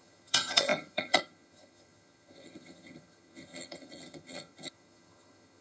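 Loose steel parts of a Beverly metal shear clinking and rattling as they are fitted together by hand. A few sharp metallic clinks come about half a second in. They are followed by softer rattling and scraping as the bolted bracket is worked onto the frame.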